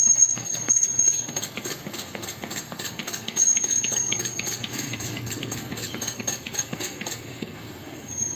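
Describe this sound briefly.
Egg-dipped shami kababs sizzling and crackling in oil on a large flat griddle, over a steady low rumble of street traffic and voices.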